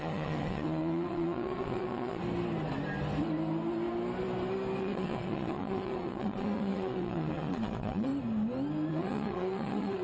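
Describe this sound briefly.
Rally car's engine heard from inside the cockpit, driven hard, its pitch falling and climbing again and again with gear changes and lifts for the bends.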